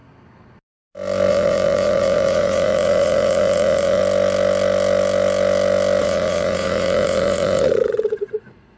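Opened-up hermetic refrigeration compressor running on its single-phase induction motor, a loud steady hum with a strong tone and a hissing rattle above it. It starts suddenly about a second in and, near the end, switches off and winds down with a falling pitch.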